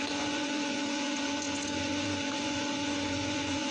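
Steady low electrical hum over a faint hiss, with two light knocks of a wooden spoon against the aluminium pressure cooker about a quarter second in, and a few fainter ticks of stirring later on.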